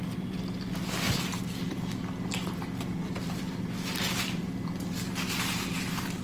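Close-up mouth sounds of chewing a bite of toasted tuna sandwich: soft wet smacks every second or so, with a short sharp click at the very start. A steady low hum runs underneath.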